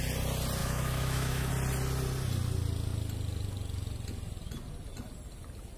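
A motor vehicle passing by: its engine hum swells to its loudest about half a second in and fades away over the next few seconds.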